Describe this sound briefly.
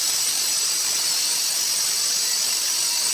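Loud, steady machine noise, a continuous hiss with a faint high whine, like a motor running without let-up.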